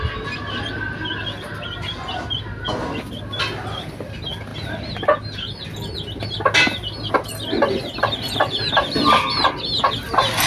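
Domestic chicks peeping in rapid, short high chirps, busier from about halfway through, with a hen clucking and a few sharp clicks.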